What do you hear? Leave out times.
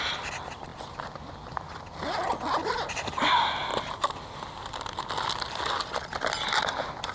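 Backpack zipper being pulled and the bag's contents rummaged through: rustling fabric and scraping, with a few sharp clicks.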